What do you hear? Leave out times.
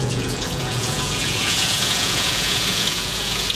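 Fuel pump nozzle pouring E85 into a five-gallon plastic jerry can.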